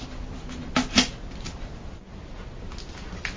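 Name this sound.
cake pan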